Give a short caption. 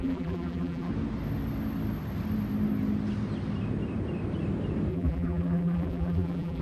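Airbus A320-232's IAE V2500 turbofan engines heard as a steady low rumble from the airliner passing high overhead, its drone slowly falling in pitch.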